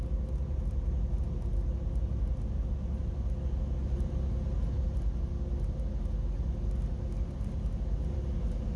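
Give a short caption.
Steady low rumble of engine and tyres on a wet highway, heard from inside the vehicle's cab.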